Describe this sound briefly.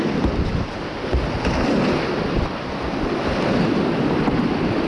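Whitewater rapids rushing loudly around a kayak running through them, with wind buffeting the camera microphone in low rumbles.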